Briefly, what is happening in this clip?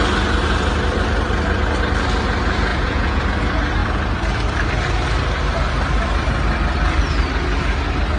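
Concrete pump running steadily at work: a constant low mechanical drone.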